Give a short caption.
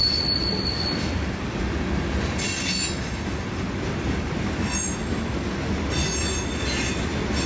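Freight train of covered hopper cars rolling past.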